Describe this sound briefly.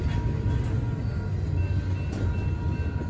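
Double-stack intermodal freight cars rolling past at a grade crossing: a steady rumble of wheels on rail with thin, steady high squeal tones from the wheels.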